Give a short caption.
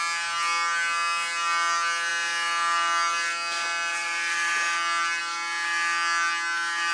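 Electric hair clipper with a comb guard running with a steady hum. Over and over it gives a brief hiss as the blades cut through short hair on each stroke.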